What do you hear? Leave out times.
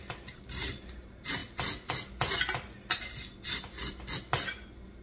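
Thai moon knife's steel blade scraped back and forth on a whetstone, held nearly flat to grind the wire burr off the heel.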